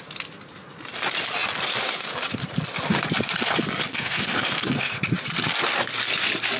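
Dense crinkling and rustling with many small clicks, starting about a second in and running on without a break.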